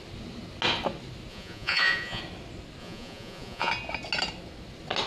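Glass bowls and a stainless-steel mixer-grinder jar clinking against each other as coconut and spices are tipped in: single sharp clinks about a second apart, with a quick run of three or four about four seconds in.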